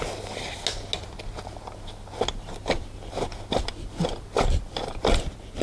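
A folding camp chair being collapsed by hand: about a dozen irregular clicks, knocks and scrapes from its metal frame and fabric seat as it folds down.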